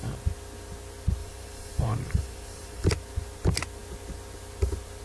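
A few scattered clicks from a computer mouse and keyboard, the two sharpest a little over three seconds in, over a steady low hum.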